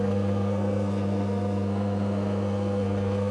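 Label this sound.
pillar drill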